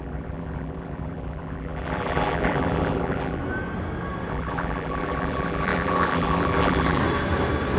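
Airport ground service vehicle moving on the apron: a motor running with a rattle and a thin whine, growing louder about one and a half seconds in.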